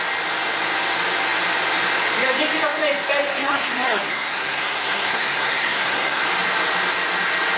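Cuisinart stand mixer running steadily, whisking egg whites with hot sugar syrup into an Italian meringue that is being beaten until it cools.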